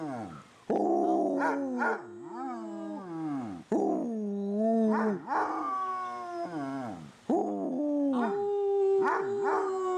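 Basset hound howling: a run of long, drawn-out howls, each starting abruptly, held, then sliding down in pitch at its end. A new howl begins every three to four seconds.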